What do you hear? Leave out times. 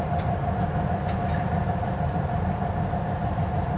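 Loaded flat wagons of a track-repair train rolling slowly past on the rails: a steady rumble with a constant whine.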